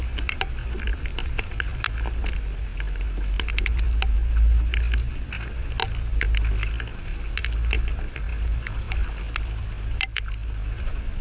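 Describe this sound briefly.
Jeep driving off-road: a steady low engine and drivetrain rumble with frequent irregular knocks and clicks as the vehicle works over rough trail.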